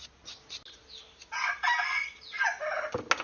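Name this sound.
knife, rooster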